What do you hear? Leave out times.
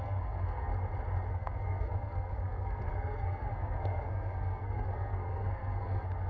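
Steady wind rumble and rolling road noise picked up by a handlebar-mounted GoPro Hero 4 on a bicycle riding along wet pavement, with a couple of faint clicks from bumps.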